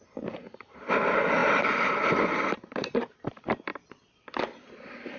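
Handling noise on a phone's microphone as the phone is moved and set up: a loud stretch of rubbing that starts and stops abruptly and lasts about two seconds, then several sharp knocks and taps, then a second, quieter stretch of rubbing.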